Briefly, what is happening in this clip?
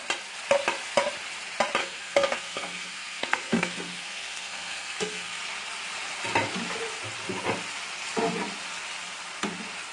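Chopped tomatoes sizzling in hot oil in a frying pan, with a wooden spatula stirring and knocking against the pan.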